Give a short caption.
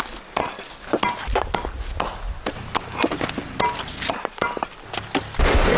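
Knife blade chopping the roots and stalks off palmyra sprout tubers against a wooden block.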